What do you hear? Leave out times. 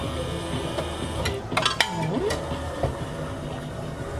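Candy vending machine running.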